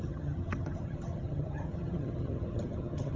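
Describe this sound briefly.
Steady low machine rumble carrying a faint hum of several even tones, with a few faint ticks over it.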